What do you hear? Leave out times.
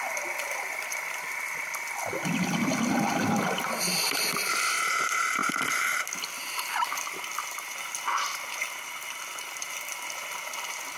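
Scuba diver breathing through a regulator underwater.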